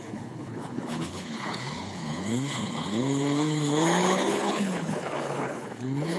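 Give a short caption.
A 4x4 off-road vehicle's engine revving up and down again and again under load.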